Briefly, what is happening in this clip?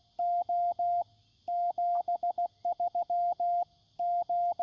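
QCX-mini CW transceiver's sidetone from a small speaker, keying Morse code at about 16 words per minute in one clean, steady pitch.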